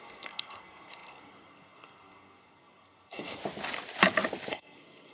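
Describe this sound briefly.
Kitchen knife cutting through a whole pineapple's tough skin on a wooden cutting board.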